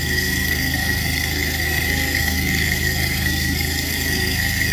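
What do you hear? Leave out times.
Small hot-air Stirling engine running at a steady speed and turning a small DC motor used as a generator, with a constant high whine over a steady low hum.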